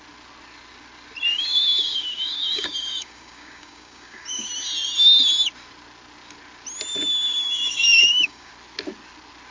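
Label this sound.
eagle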